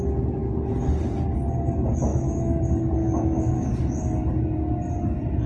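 Passenger train heard from on board as it slows into a station: a steady low rumble with a whine that sinks slowly in pitch as the train loses speed, and short faint high squeaks.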